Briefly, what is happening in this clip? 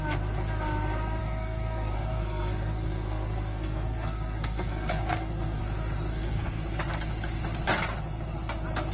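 JCB 3DX backhoe loader's diesel engine running steadily while the backhoe arm digs out a tree stump.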